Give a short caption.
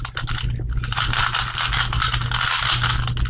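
Plastic Rubik's cube being twisted quickly by hand: a rapid, irregular run of clicks and clacks as its layers turn.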